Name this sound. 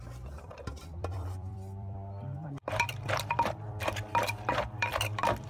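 mortar and pestle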